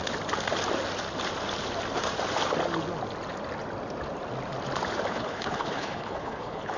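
Fast-flowing Kenai River water rushing steadily, with a few sharp clicks in the first second or so and another about five seconds in.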